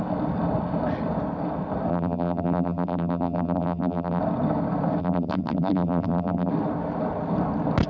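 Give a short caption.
Steady rush of wind and tyre noise on a bicycle-mounted camera's microphone while riding road bikes in a group, broken by a few sharp clicks.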